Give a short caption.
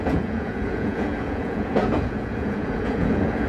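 Diesel railcar heard from the driver's cab.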